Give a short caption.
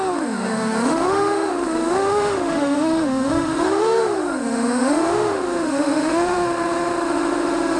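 FPV drone's electric motors and propellers whining.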